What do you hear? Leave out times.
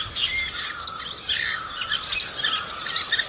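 Dense, continuous chirping and twittering of small birds.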